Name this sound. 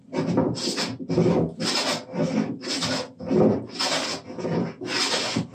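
hand plane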